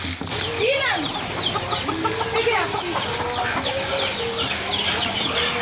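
Chickens clucking and calling, a string of short squawking calls.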